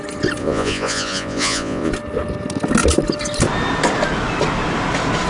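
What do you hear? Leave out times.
Small plastic Lego bricks clicking and rattling as they are snapped together by hand.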